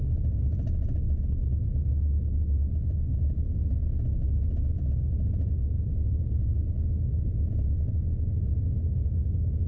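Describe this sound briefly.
Steady low rumble of a Scania truck's engine and tyres heard from inside the cab while driving on a snowy road.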